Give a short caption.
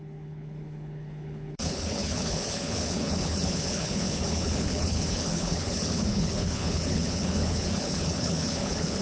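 A pushback tug's engine winds down to a steady idle.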